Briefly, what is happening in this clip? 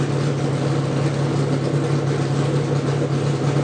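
Chevrolet Monza IMSA race car's 5.7-litre Chevrolet V8, running through open tube headers, idling steadily.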